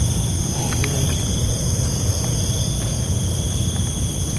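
Insects, crickets among them, trilling steadily at several high pitches over a low steady rumble, with a few faint clicks.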